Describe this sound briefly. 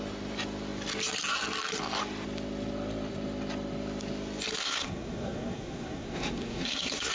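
A hard plastic toy case cracking and crunching under a car tyre, in about six short bursts, over the low steady hum of the car's engine.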